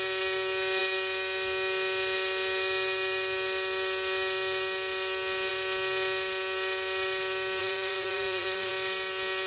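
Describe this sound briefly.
AC TIG welding arc on thin aluminum from an Everlast 210EXT set to a triangle waveform at about 200 Hz AC frequency, buzzing steadily with a strong, even pitch as the bead is run.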